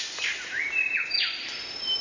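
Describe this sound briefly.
Dawn chorus field recording from a forest in Sulawesi: birds singing.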